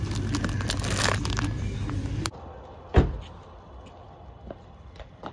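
Supermarket ambience with a steady low hum and rustling, clicking plastic as a bag of dried pasta is handled on the shelf. It then drops to a quiet outdoor background with one loud thump about three seconds in.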